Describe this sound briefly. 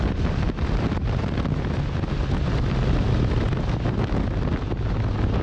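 BMW R1250 RT's boxer-twin engine running under way, heavily buffeted by wind on the microphone.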